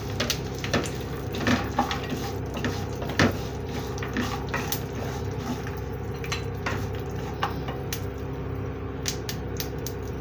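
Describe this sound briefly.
Wooden spatula stirring almonds and seeds roasting in a little ghee in an aluminium kadhai: irregular scrapes and clicks of the nuts and spatula against the pan. A steady low hum runs underneath.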